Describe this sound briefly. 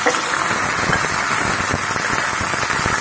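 Cut okra sizzling and crackling in hot oil in a stainless steel pan, a steady hiss that starts as the pieces are tipped in from a bowl.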